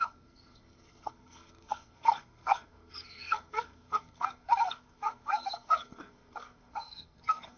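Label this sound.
dog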